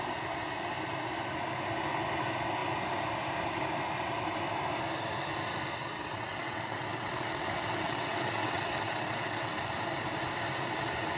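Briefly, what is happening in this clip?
Steady jet engine noise: a loud, even rush with a constant high-pitched whine.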